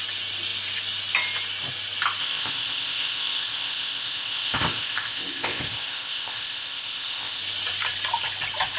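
An egg cracked into a glass bowl and salted, with a few light taps and clicks, then a quicker run of fork clinks against the glass near the end as the eggs start to be beaten. Under it runs a steady hiss, the steam of a pressure cooker at pressure.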